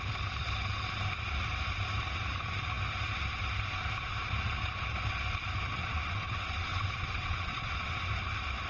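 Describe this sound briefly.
Motorcycle cruising at steady road speed, heard from the rider's position: a constant, loud rush of wind and engine noise with a heavy low rumble, unchanging throughout.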